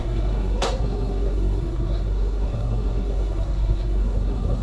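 Steady low hum of a Toden 7700 series tram's onboard equipment while the tram stands at a stop, with a sharp click about a second in and a fainter one near the end.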